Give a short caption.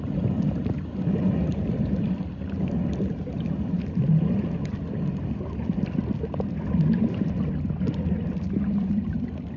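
Muffled underwater noise picked up by a submerged camera: a steady low rumble of moving water with scattered faint clicks and crackles.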